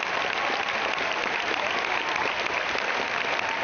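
Audience applauding steadily, a dense wash of many hands clapping with sharp individual claps standing out.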